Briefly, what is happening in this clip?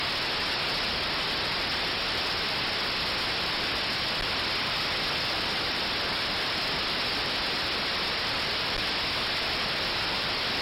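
Loud, steady static hiss like white noise, even and unchanging, with no other sound.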